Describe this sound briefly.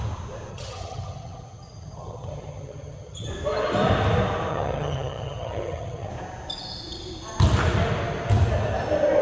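Volleyball being played in a gymnasium: repeated sharp slaps of the ball off players' hands and forearms, and thuds of it on the wooden floor, echoing in the hall.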